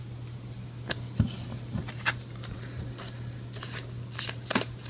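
Trading cards being handled and flipped through by hand: a scatter of soft clicks and rustles of card stock, denser near the end, over a low steady hum.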